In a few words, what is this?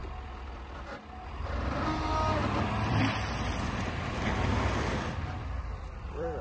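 pickup truck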